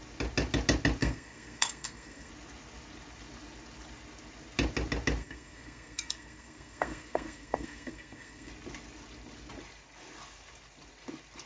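Tomato sauce sizzling in a frying pan as it is stirred with a wooden spoon. Tomato paste is being added, with two quick runs of spoon knocks against the pan about one second and four and a half seconds in, then a few lighter clicks.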